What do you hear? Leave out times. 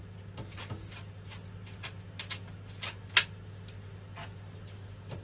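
Irregular clinks and taps of a utensil working in a stainless steel bowl of boiled azuki beans.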